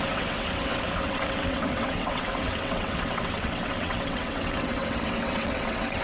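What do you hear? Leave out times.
Breaded chicken drumsticks deep-frying in hot oil in a steel pan: a steady bubbling sizzle with scattered small crackles.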